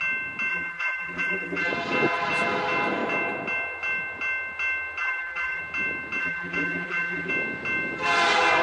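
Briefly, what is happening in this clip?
Level-crossing warning bell ringing steadily as the signal activates, while an approaching freight locomotive's horn sounds from a distance.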